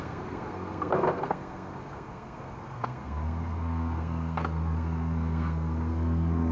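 Low, steady engine hum that comes in about halfway and holds one pitch, over a general outdoor background with a short noisy rustle near the start.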